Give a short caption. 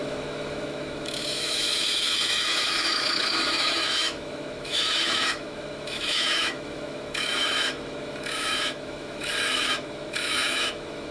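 Wood lathe running with a steady hum while a turning tool cuts a spinning ash blank.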